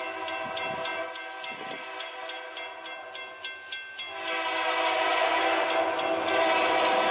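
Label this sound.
freight train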